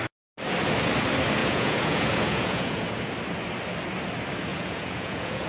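Steady rush and splash of water pouring from small artificial rock fountains into a pond. The sound drops out completely for a moment just after the start, then runs on, easing slightly about halfway through.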